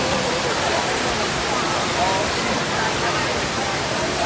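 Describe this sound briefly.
Steady rush of the Rain Vortex, a large indoor waterfall pouring down from a glass dome, with a crowd chattering around it.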